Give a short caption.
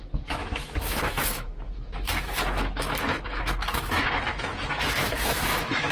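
Cardboard packaging and its paper wrapping being handled and rustled in irregular bursts, with a few sharp clicks, as the laptop's screen bezel is unpacked.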